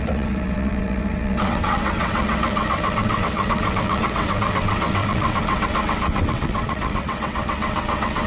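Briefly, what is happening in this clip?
Flatbed tow truck's engine running at raised revs to drive the winch pulling a machine up onto the bed.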